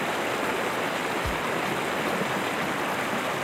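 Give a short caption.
Shallow, rocky river rushing over boulders and a low weir cascade: a steady, loud rush of water.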